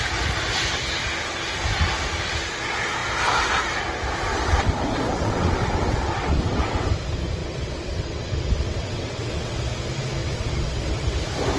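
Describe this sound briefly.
A K-9 II high-velocity dog dryer blasting air through its hose nozzle into a Samoyed puppy's thick coat: a loud, steady rushing hiss that shifts in tone as the nozzle moves.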